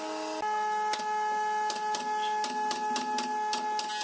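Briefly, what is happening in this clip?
A small electric power tool's motor running with a steady whine.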